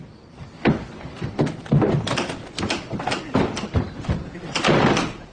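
A door being opened and pushed shut, with irregular knocks, clicks and scuffs of someone stumbling in; the loudest, a longer scrape, comes about five seconds in.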